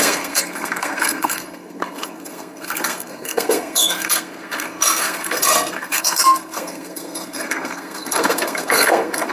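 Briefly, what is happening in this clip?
Scrap metal being unloaded by hand off a trailer: repeated clanks, clinks and rattles of metal pieces knocking together and hitting the trailer deck.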